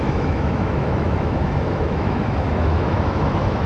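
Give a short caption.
Boeing 737 twin jet engines running loud and steady as the airliner rolls along the runway.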